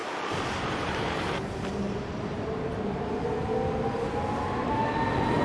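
Hiroden articulated low-floor tram approaching on street track: a low rumble of wheels on rail with an electric traction-motor whine that rises slowly in pitch.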